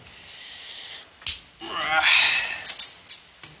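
Side cutters snapping through a thin strip of perforated steel case bracket with one sharp click about one and a half seconds in, followed by about a second of rough, noisier sound.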